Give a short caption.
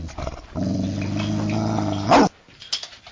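A dog growling in two long, steady growls, each ending in a sudden loud bark.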